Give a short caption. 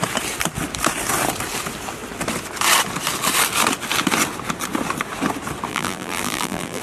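Cardboard cases of clay targets being handled on a table: irregular knocks and scrapes of the boxes, with rustling of cardboard and packing paper.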